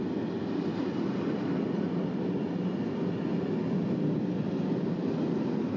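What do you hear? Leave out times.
A long freight train of covered sliding-wall boxcars rolling past close by: a steady, loud rumble of steel wheels on the rails that holds even throughout.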